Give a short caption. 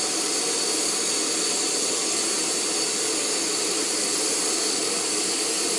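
Optimus Crux canister stove burning on an isobutane-propane mix at full flame under a pot of water heating toward a boil: a steady, even rushing hiss of the gas burner that does not change.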